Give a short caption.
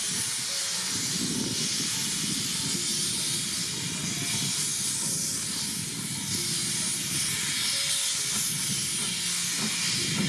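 JNR Class C11 2-6-4T tank locomotive No. C11 325 hissing steadily and loudly as steam vents around its wheels while it pulls out of the station.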